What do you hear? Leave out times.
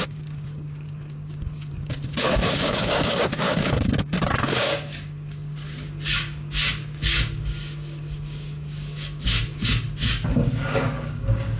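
Wooden cutting board being hand-sanded with sandpaper wrapped around a small box.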